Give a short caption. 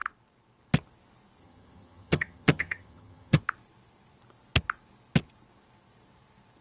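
Irregular sharp taps on a tablet touchscreen, about eighteen in small clusters of one to three, as numbers are keyed into the on-screen number pad.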